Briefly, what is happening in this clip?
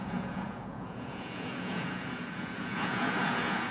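Steady city traffic noise, with buses and cars passing on a busy road.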